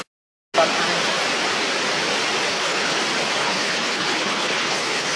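Steady, even rushing background noise with no distinct events, broken about a third of half a second in by a half-second dropout to dead silence.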